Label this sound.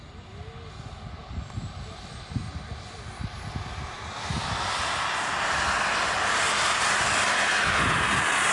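model jet turbine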